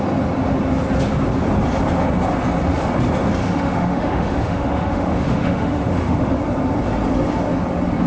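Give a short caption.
Tram running along street track, heard from inside.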